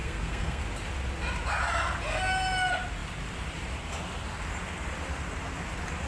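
A rooster crowing once, about one and a half seconds in, lasting about a second and a half: a rough opening that ends in a held, steady note.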